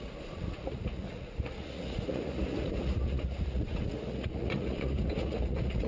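Wind buffeting the microphone aboard a sailboat under way, a dense low rumble with the rush of water, and a few faint clicks in the second half.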